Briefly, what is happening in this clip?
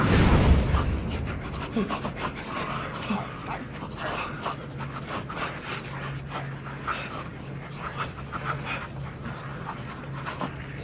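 Ragged, rasping breathing and growls from the infected passengers.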